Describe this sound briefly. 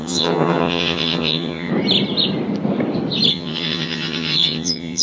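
Woodland birds singing and calling: a mix of different songs, trills and quick runs of high chips, one after another, over a low steady background rumble.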